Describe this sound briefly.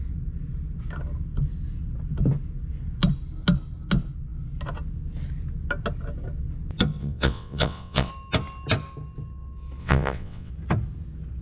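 Sharp metallic knocks and taps on a cast-iron corn head gearbox housing as it is being split apart, some ringing briefly.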